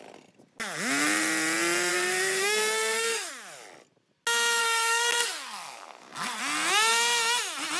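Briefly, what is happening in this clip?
Stihl chainsaw cutting through a log, its engine pitch dropping and climbing again several times as the cut loads and frees the chain.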